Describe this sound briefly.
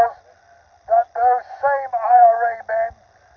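A man's voice amplified through a handheld megaphone, tinny and narrow in tone, speaking in short phrases with pauses.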